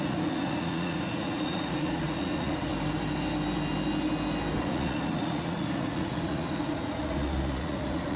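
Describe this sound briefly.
Front-loading washing machine running a spin, its motor whining with a pitch that rises slowly.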